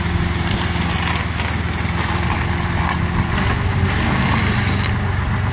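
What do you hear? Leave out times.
Loader's engine running steadily and driving a hydraulic concrete mixer as it churns a damp sand-and-cement mix, with scattered clicks from the drum.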